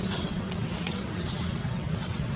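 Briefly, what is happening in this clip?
Steady outdoor background noise.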